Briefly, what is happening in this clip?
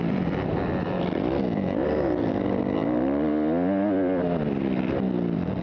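Dirt bike engine revving up and falling back again and again as it is ridden hard around a motocross track.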